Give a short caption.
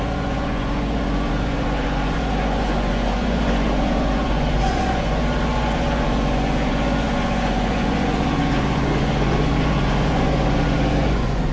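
Compact loader tractor's engine running as the tractor drives up and pulls into a shop, growing steadily louder as it comes close.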